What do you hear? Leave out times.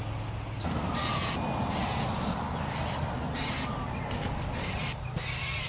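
Birds giving harsh alarm calls over and over, many of them short falling cries, mobbing a great horned owl: the commotion that signals a predator nearby.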